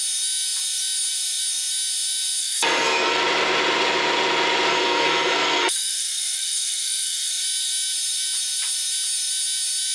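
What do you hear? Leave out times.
Metalworking power tools in a run of abruptly cut clips.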